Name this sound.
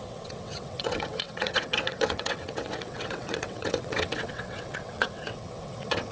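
toy cookware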